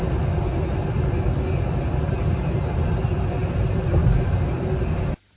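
Car road noise heard from inside the cabin while driving: a steady low rumble of tyres and engine that cuts off suddenly near the end.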